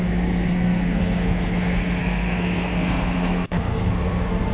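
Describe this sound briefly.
A steady low machine hum that holds one pitch throughout.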